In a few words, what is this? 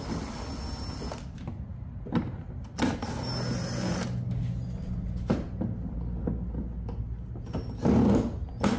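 cordless drill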